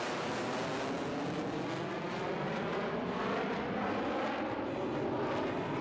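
Mitsubishi F-15J fighter's twin afterburning turbofan jet engines running loud and steady as it flies display maneuvers overhead, with slow rising and falling sweeps in the noise.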